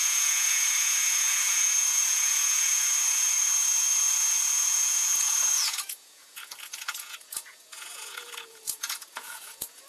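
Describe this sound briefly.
Metal lathe running with a steady high whine.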